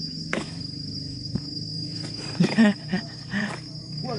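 Steady high-pitched insect chirring, with a few sharp knocks and some short, faint vocal sounds.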